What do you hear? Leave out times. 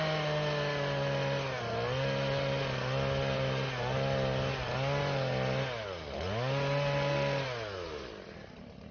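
Two-stroke Stihl chainsaw idling.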